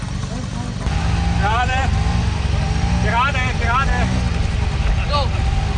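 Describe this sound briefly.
Small engine of a children's mini quad running at low revs as it creeps along, its pitch rising and falling gently with the throttle.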